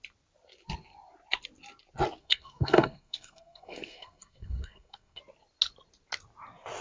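Mouth sounds of people eating a meal of sweetcorn, chicken and rice by hand: wet chewing and lip smacks with scattered sharp clicks. A short breathy rush comes near the end.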